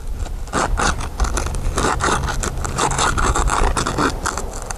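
Flat pry bar scraping under asphalt 3-tab shingles, a run of short, irregular scrapes as the tabs are pried loose from their tar seal strip.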